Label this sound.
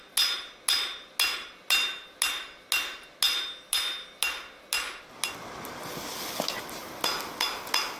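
hammer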